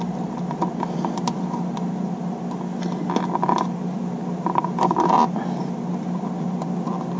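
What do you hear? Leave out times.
Soft rustles and scrapes of cardstock and thin grosgrain ribbon being handled while a knot is tied around a stamped card panel, with a few light clicks. A steady low hum runs underneath.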